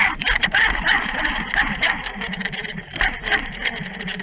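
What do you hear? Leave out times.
Heard through an underwater camera housing on a fishing line.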